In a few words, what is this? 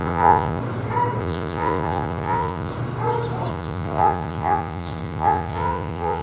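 dog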